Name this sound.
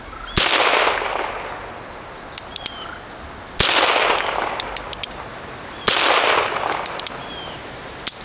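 revolver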